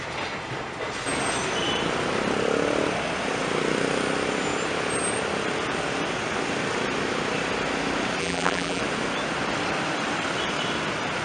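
Steady road-traffic noise, an even rushing hum that gets louder about half a second in.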